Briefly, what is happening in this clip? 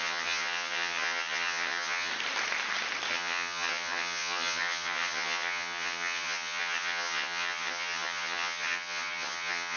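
A concert audience applauding steadily, dense hand-clapping without let-up.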